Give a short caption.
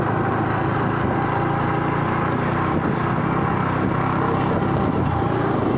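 Honda motorcycle's engine running steadily while riding, with road and wind noise.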